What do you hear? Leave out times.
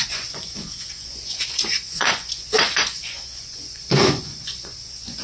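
Scattered small clicks and knocks of Mikuni carburetor fuel-pump parts being handled and set down on a workbench.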